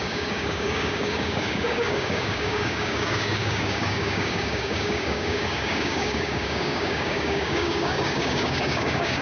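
Covered hopper cars of a BNSF freight train rolling past close by: a steady rumble of steel wheels on the rails with a held tone, growing somewhat louder near the end.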